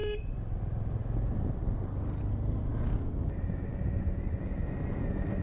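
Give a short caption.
Bajaj Avenger 160 motorcycle riding along a road, its single-cylinder engine and the road noise running steadily.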